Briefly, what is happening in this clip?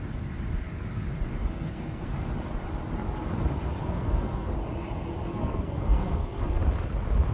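Jet airliner engines rumbling as a Boeing 737 moves along the runway, heavily buffeted by wind on the microphone.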